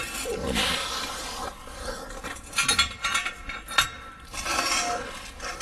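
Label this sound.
floor jack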